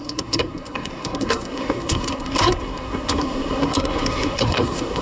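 Plastic wiring-harness connectors of a liftgate motor being handled and pushed into their sockets: an irregular run of small clicks and rattles, with a few sharper clicks among them.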